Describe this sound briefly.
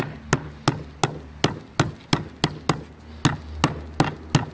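Metal meat tenderizer mallet pounding slices of raw meat on a wooden cutting board.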